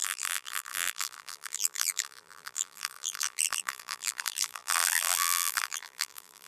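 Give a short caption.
A hammer tapping a flathead screwdriver against a steel hatch strut bracket, with many sharp metal clicks and taps, to drive out a fastener whose head has been drilled off.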